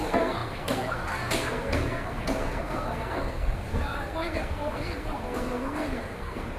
新興區建興里, Kaohsiung City - Traditional Market
Walking through the traditional market, Traffic Sound